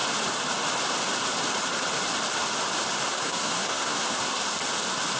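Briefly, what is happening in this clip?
Heavy thunderstorm downpour: a steady hiss of heavy rain on paving and streaming water.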